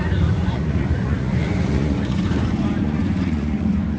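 Several motorcycle engines rumbling as bikes ride along a crowded street, one engine note climbing briefly around the middle, with voices of the crowd mixed in.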